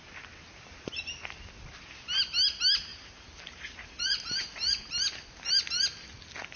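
A bird calling: short rising chirps, three in quick succession a little over two seconds in, then a run of evenly spaced chirps at about four a second from about four seconds in.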